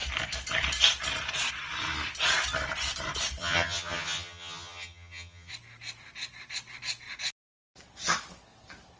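French bulldog panting and sniffing as it noses and paws at a glass shelf, with many quick taps on the glass for about four seconds before it goes quieter. After a short break near the end, one brief loud sound.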